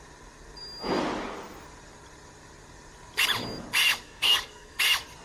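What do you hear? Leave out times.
Cordless electric pruning shears with a 150 W brushless motor driving the steel blade open and shut in quick strokes, cutting nothing.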